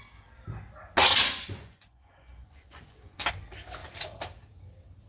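A 6.35 mm Black Knight air rifle fires a shot: one loud, sharp report a little over a second in, with a short tail. A few fainter sharp clicks and knocks follow two to three seconds later.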